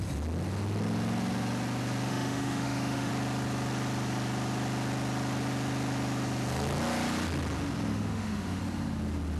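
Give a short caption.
Chevrolet 350 small-block V8 running in a 1979 Blazer.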